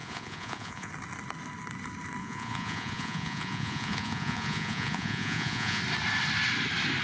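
Jet engines of a Pegasus Airlines Airbus A320-family airliner at takeoff power on its takeoff roll along a wet runway: a steady rumble with a high whine that grows louder from about two and a half seconds in as the jet speeds toward rotation.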